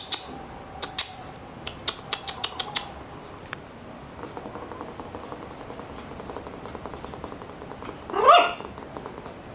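Chihuahua puppies playing on a tiled floor, their claws clicking and skittering on the tiles: a few sharp clicks, then a quick run of ticks. About eight seconds in, one of the dogs gives a short yelp that rises in pitch, the loudest sound.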